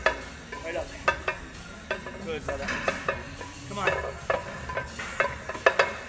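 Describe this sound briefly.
Gym weight-machine noise: irregular sharp clicks and clanks of metal over background noise, with a few brief pitched sounds in between.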